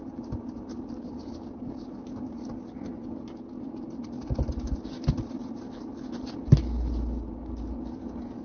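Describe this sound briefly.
Gloved hands rolling and shaping soft yeast dough on a wooden board.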